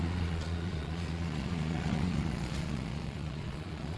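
Steady low street rumble, like traffic passing, with a few faint clicks.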